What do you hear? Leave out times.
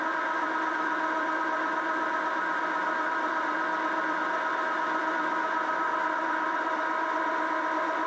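1955 Meuser metal lathe running steadily under power, its spindle turning an aluminium workpiece. It gives an even whine made of several steady tones, with no change in speed.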